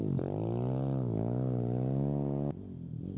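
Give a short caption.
A 140 cc Apollo pit bike's single-cylinder four-stroke engine is ridden hard, its revs rising and falling over and over as it blips the throttle.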